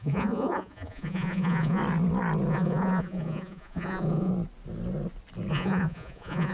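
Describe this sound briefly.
Kitten growling while it eats.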